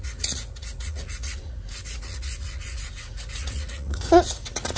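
Washable felt-tip marker scribbling back and forth on a coloring book page: quick, repeated scratchy strokes.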